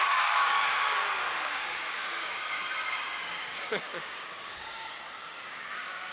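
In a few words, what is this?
crowd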